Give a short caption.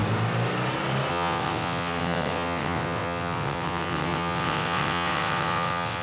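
An early air-cooled Porsche 911 flat-six accelerating away, its engine pitch climbing and stepping up through the gears.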